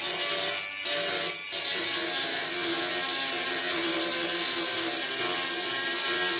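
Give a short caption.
Small low-powered rotary tool with a diamond disc grinding the edge of toughened glass: steady grinding over the motor's whine.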